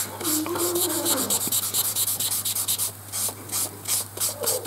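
Felt tip of a Kreul transfer marker rubbing back and forth on the back of a laser printout. It makes faint, repeated scratchy strokes on paper as it soaks the print with transfer medium.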